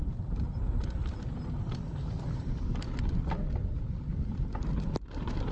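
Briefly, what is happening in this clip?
Mountain bike rolling fast down a dry dirt trail: steady wind rush on the microphone over the tyres' rumble.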